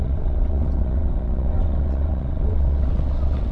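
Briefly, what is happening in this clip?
Engine running steadily with a low, even hum.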